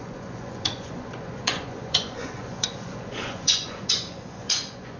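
Light, sharp clicks and taps of plastic toy padlocks and keys being handled on a table, about eight of them at uneven intervals.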